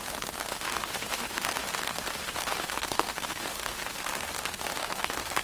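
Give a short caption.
Rain falling on an umbrella: a steady, dense run of small drop hits with an occasional louder single drop.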